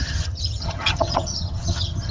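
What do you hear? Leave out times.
Knife cutting through raw beef on a wooden cutting board: irregular short wet slicing and tearing strokes as the meat is worked off the ribs.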